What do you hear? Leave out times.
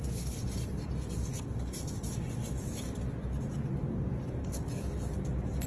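Hands handling an Apple Watch Ultra on its woven Alpine Loop band with a titanium hook: fabric rustling and a few sharp clicks as the band is fastened around the wrist.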